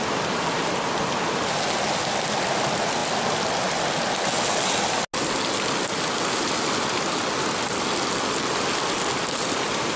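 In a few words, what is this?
river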